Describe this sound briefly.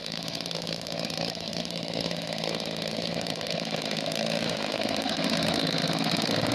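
Super Tigre S3000 30cc two-stroke glow engine of a large-scale RC plane, swinging an 18x8 propeller, running loud and steady at high throttle.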